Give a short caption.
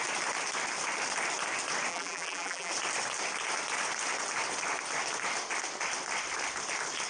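Audience applauding.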